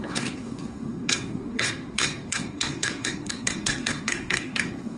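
A metal fork scraping and tapping against the metal grid of a garlic press to knock the crushed garlic into a bowl. It makes a quick run of sharp clicks, about four a second, starting about a second in and lasting some three and a half seconds.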